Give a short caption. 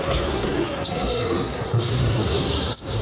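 Badminton rally.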